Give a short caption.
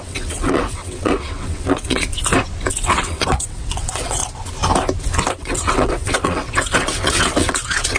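Close-miked crunching and chewing of chalk in the mouth: dense, irregular crackly crunches throughout.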